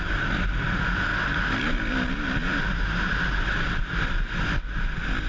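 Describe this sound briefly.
Motocross dirt bike engine revving up and falling back again and again as it is ridden hard over the track, with short drops where the throttle is shut. It is heard from a helmet-mounted camera on the rider.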